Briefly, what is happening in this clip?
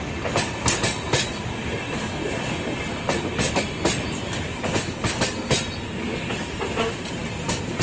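Indian Railways WAP-7 electric locomotive running past at speed with a train of LHB coaches.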